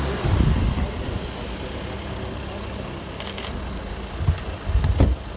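A car pulling up, with low engine and road rumble and a few sharp clicks about two-thirds of the way through.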